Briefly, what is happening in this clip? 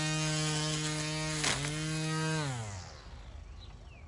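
Hart 40V cordless string trimmer's electric motor running with a steady high whine.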